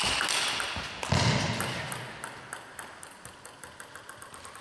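Table tennis ball clicking sharply off bats and table in a rally, with a heavier thud about one and a half seconds in, then faint scattered ticks.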